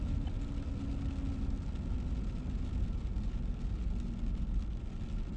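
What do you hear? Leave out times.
Inside a car driving on a wet road: a steady low rumble of engine and tyres, with tyre hiss on the wet pavement and a faint steady engine hum.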